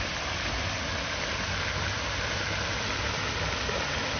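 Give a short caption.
Row of small vertical fountain jets splashing steadily into a shallow pool, a constant even rush of falling water.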